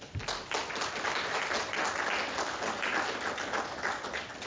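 Audience applauding. It starts about half a second in and dies away near the end.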